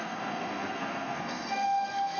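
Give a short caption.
The spindle motor of a 1325 CNC router whines steadily while its bit cuts into a wooden board. Noise from the cut rises and falls as the bit moves.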